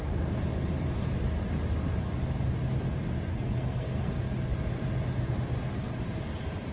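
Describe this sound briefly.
A steady engine hum with a low drone and a few steady higher tones above it.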